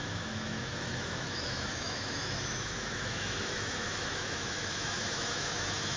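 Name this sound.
rumble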